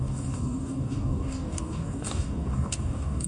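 Scattered light clicks and taps from handling a small mangrove snapper and working the hook out of its mouth, over a low steady rumble.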